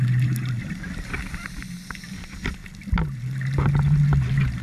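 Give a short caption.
Scuba diver breathing through a regulator underwater.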